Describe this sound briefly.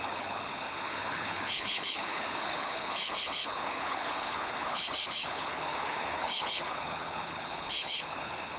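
Male common true katydid (Pterophylla camellifolia) calling for females.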